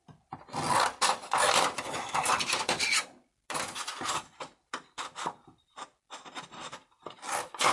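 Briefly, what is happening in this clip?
Scissors cutting through a sheet of shrink plastic, in runs of quick snips with short pauses between them.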